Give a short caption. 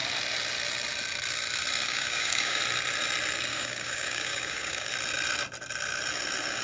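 Samhongsa-built HO brass model of a Canadian Pacific 4-4-4 F-1a Jubilee steam locomotive running along the track: a steady whir of its electric motor and gears, with a light mechanical rattle.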